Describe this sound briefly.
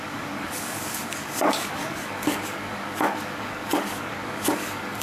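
Cleaver chopping raw meat on a round wooden chopping block.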